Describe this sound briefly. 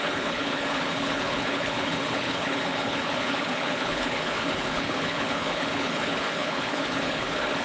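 TIG welding arc from an Everlast 255EXT inverter welder held on a joint between two metal plates: a steady hiss with a constant hum running through it, broken only by a couple of faint clicks.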